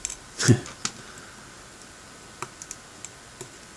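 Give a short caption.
Light clicks and taps of small metal parts and tools being handled on a glass plate on a workbench.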